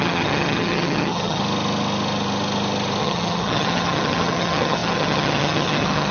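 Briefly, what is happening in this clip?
John Deere walk-behind lawn mower engine running steadily, its note shifting slightly a few times.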